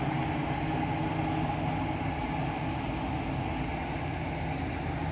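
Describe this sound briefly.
Engine of a 2016 Chevrolet Silverado 1500 pickup idling steadily, slowly growing fainter.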